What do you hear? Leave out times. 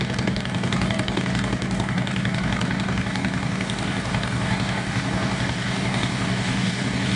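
The 103 cubic inch V-twin of a 2012 Harley-Davidson Street Glide with an aftermarket exhaust is started.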